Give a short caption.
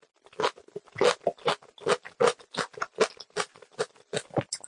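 Chewing crunchy napa cabbage kimchi: a quick run of crisp crunches.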